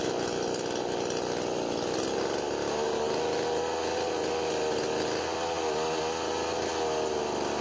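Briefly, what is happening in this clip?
Small 28cc two-stroke grass-cutter engine running unmounted on its first test run, before being fitted to an RC plane.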